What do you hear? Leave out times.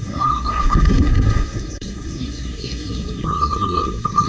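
Zebra dove (perkutut) calling.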